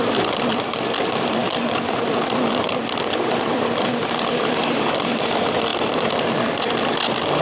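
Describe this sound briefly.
Battery-powered Plarail toy train running along plastic track: the small motor and gearbox whir steadily while the wheels click over the track joints.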